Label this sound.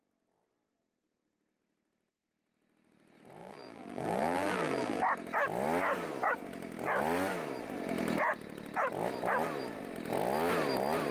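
leaf blower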